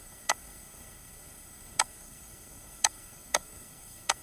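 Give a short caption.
Computer mouse button clicks.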